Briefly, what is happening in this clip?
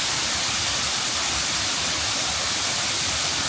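Shiraito Falls, a broad curtain of many thin streams of water pouring into a pool, making a steady, even rush of falling water.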